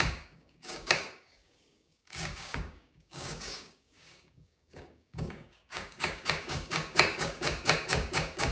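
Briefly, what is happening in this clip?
Knife slicing an onion on a wooden cutting board.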